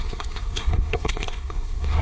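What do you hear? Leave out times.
Wind buffeting the microphone as a low rumble, with irregular small clicks and crunches throughout.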